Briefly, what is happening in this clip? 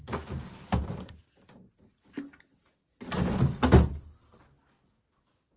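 Plastic food container with a frozen block of ice inside being knocked and worked against a kitchen sink to free the ice.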